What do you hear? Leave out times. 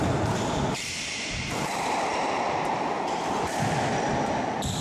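Squash rally.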